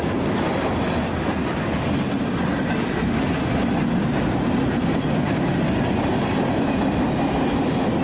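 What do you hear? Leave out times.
Freight cars of a manifest train (boxcars and tank cars) rolling past: steel wheels on the rails making a loud, steady rolling noise.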